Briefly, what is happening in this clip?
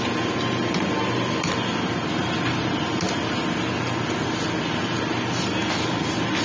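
A handful of short, sharp clicks of computer keys being pressed, spread out with long gaps, over a steady background hum.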